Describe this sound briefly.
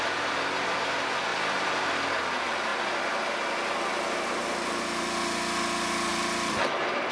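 John Deere 425 garden tractor's 20-horsepower Kawasaki engine running steadily.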